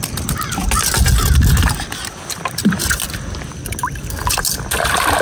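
Shallow water sloshing and lapping, with scattered clicks and knocks from hands working a fish and hook in a mesh landing net.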